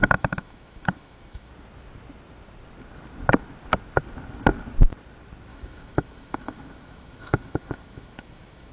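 Camera handling noise: irregular knocks and clicks as the camera is shifted and set down on the railing, a quick cluster at the start, then scattered taps through the rest.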